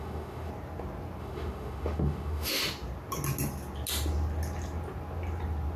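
Close-miked eating of instant noodles: soft chewing and mouth sounds with a few brief, sharp sounds, the two loudest near the middle.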